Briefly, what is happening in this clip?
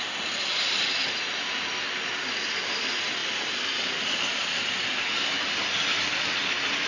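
Railway coaches and wagons of a passing museum train rolling by close up.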